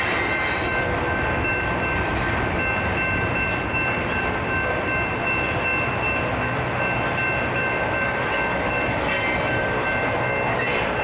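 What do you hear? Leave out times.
Intermodal freight train rolling slowly past.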